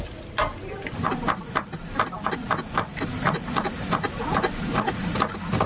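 Global chef's knife chopping green chili peppers on a wooden cutting board: quick, even knocks of the blade on the board, about four a second, starting about a second in.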